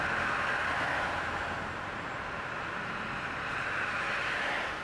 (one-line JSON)
{"title": "Facilities Services Complex, Austin, TX, USA - I-35 & Manor Thunderstorm Traffic", "date": "2015-06-28 12:32:00", "description": "Equipment: Marantz PMD661 and a stereo pair of DPA 4060s", "latitude": "30.28", "longitude": "-97.73", "altitude": "188", "timezone": "America/Chicago"}